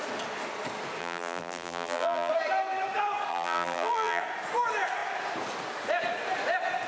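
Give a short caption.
Wrestling room practice noise: a steady hubbub of many wrestlers drilling, with scattered thuds of bodies and feet on the mats.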